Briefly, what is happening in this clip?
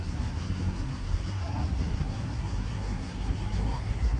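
Outdoor ambience: a steady low rumble with a constant high buzz of insects over it.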